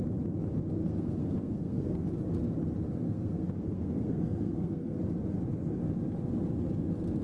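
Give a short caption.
Airbus A320-200 taxiing, heard inside the cabin: the engines run at taxi power as a steady, loud low rumble.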